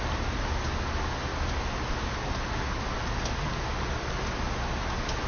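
Computer keyboard keys being pressed one at a time: faint, light clicks, often in quick pairs as a letter key is followed by the space bar, over a steady low hum.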